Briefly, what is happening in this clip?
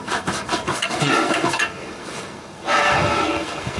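Steel exhaust pipe and muffler clinking and scraping as they are twisted and worked into position in their clamps. A quick run of sharp metal clicks comes first.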